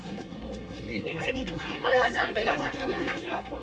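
Several people talking over one another at once: a babble of overlapping voices.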